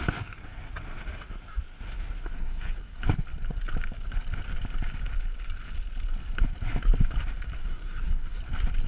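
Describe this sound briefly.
Mountain bike riding fast down a rough forest trail: wind buffeting the camera's microphone as a low rumble, with constant rattling and knocks from the bike over roots and wooden trail features, and a steady high buzz.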